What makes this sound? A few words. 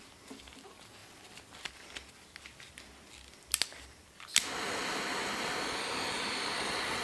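heat gun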